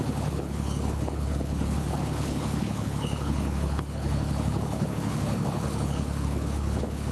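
A fishing boat's engine running with a steady low hum, under the constant rush of the churning wake behind the boat.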